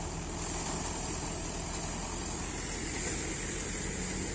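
Mahindra tractor's diesel engine running steadily under load, driving a Vardhman thresher whose drum and blower fan whir continuously as they throw out chopped straw.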